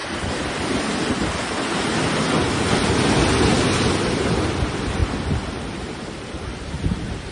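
Sea waves breaking and washing over shoreline rocks, the surf swelling to its loudest about halfway through and then easing. Wind buffets the microphone with low rumbling gusts.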